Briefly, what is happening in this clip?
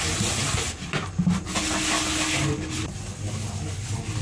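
A plate being scrubbed by hand with a scrubber: a continuous scratchy rubbing.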